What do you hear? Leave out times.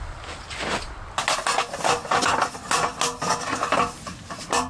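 Folding camp table being set up: the metal frame gives scattered clicks and knocks as its legs are opened. Later comes a quick run of rattling clicks from the wooden slat top.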